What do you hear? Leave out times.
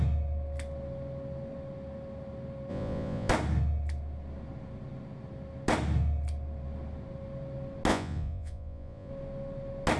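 Weihrauch HW5 T revolver firing .22 Magnum (.22 WMR) rounds.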